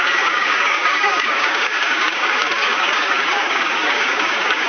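Large audience laughing, with some clapping: a steady, dense wash of many voices.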